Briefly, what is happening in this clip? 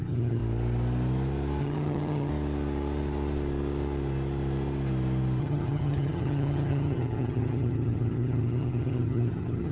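Polaris off-road vehicle engine running under steady throttle.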